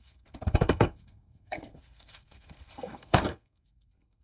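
Knocks and thuds from handling a tall cardboard shipping tube and working at its wooden end plug: a cluster of knocks about a second in and one loud thud about three and a half seconds in, after which it stops suddenly.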